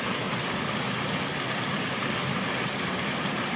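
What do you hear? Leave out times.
Steady rushing of water at a spillway, an even roar with no breaks or distinct events.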